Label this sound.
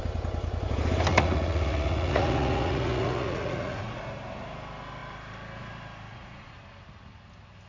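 UTV engine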